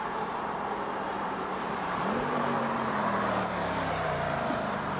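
Chevrolet C8 Corvette's 6.2-litre V8 driving past. Its note steps up about two seconds in as it accelerates, then slides slowly down in pitch as it goes by, over road and tyre noise.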